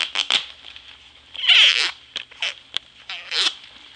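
Squeaks made with a sweaty hand rubbing against the microphone. A quick run of short squeaks comes first, then a longer squeak falling in pitch about two seconds in, a few short clicks, and another falling squeak near the end.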